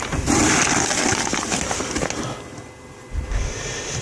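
Crinkling and rustling of packing paper and plastic-bagged parts being handled in a cardboard box, a dense run of small crackles for about two seconds, then it goes quiet.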